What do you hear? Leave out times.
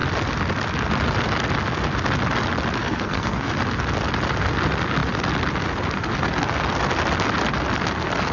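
Steady rushing noise from a moving boat: wind buffeting the microphone and water rushing past the hull.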